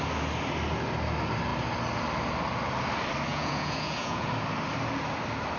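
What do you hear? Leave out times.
Steady motorway traffic noise from a convoy of trucks passing below.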